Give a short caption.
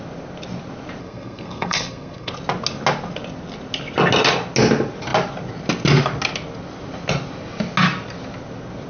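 Scattered clicks, taps and clatter of small plastic parts and a screwdriver being handled while assembling a PO-80 Record Factory turntable kit.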